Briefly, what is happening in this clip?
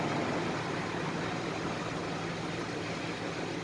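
City bus engine idling while the bus stands still, heard from inside the cabin as a steady low hum.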